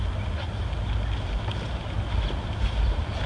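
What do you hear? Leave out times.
Wind rumbling on the microphone with faint outdoor background, low in level and without any engine running.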